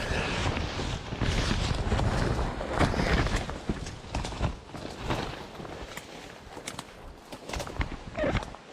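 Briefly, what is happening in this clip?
Willow and alder branches scraping and rubbing against the camera and clothing, with leaves rustling and twigs cracking, as someone forces a way through dense brush. Many sharp cracks throughout.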